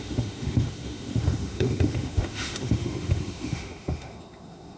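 Old Samsung front-loading washing machine tumbling a load of sneakers in foamy water during the rinse: the shoes knock and thump irregularly against the drum with sloshing, over a steady motor hum that stops about a second before the end as the drum pauses.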